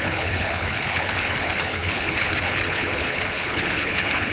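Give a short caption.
Frateschi HO-scale model train, a diesel locomotive pulling tank cars, running past close by: a steady whir of motor and wheels on the rails with faint clicking.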